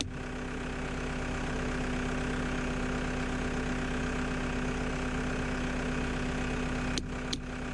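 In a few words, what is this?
hammer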